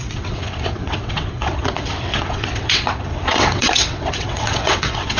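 Cardboard and plastic toy packaging being ripped and crunched by hand: scattered crackles and clicks, with a few sharper, louder ones around three to four seconds in.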